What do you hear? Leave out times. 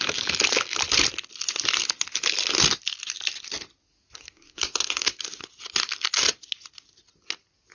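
Printed plastic wrapper being picked at and peeled off a plastic capsule ball: scattered short crinkles and small rips.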